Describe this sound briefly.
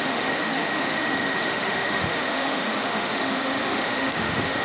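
An R62A subway train of the 7 line stands at an elevated station, its equipment giving a steady whine over a hissing hum, with a few clicks.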